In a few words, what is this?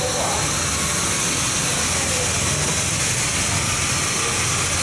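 noise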